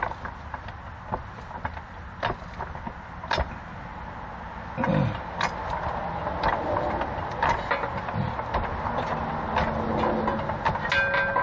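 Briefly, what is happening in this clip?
Hydraulic floor jack being pumped to lift a car's transmission into place: a long run of short, evenly spaced clicks and knocks from the pump and lifting arm.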